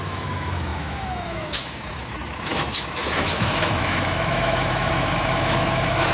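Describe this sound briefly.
Iveco Acco side-loader garbage truck's diesel engine running, with a steady whine over it and a few sharp knocks.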